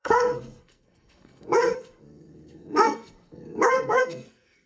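Small dog barking five times in short sharp barks, spaced about a second apart, the last two in quick succession.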